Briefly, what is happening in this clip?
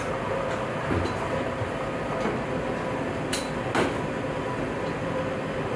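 Kitchen utensils clinking and knocking against a plate, small steel pans and a steel counter during plating.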